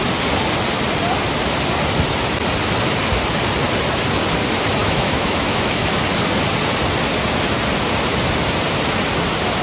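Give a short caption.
Waterfall pouring over and splashing onto boulders, heard close up from within the falling water: a steady, even rush.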